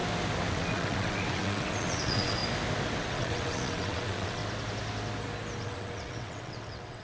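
City background noise: a steady wash with a low hum, with faint, high, thin bird chirps scattered through and one short falling chirp about two seconds in. It fades out near the end.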